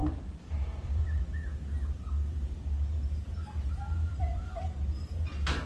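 A Phu Quoc Ridgeback puppy, held up by the scruff for a vaccine injection, whining faintly in short wavering calls, then giving one short loud cry about five and a half seconds in. A steady low hum runs underneath.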